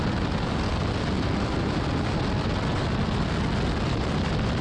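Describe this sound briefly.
Honda K24 inline-four engine of an Exocet running hard at high revs, its pitch climbing and holding.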